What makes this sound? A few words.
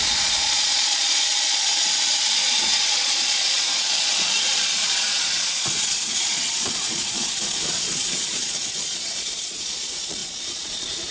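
steam locomotive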